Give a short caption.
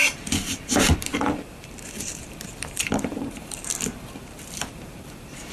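Kitchen knife slicing garlic cloves on a cutting board.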